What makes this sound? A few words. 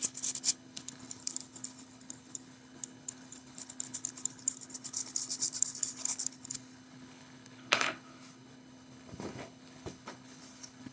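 scrubbing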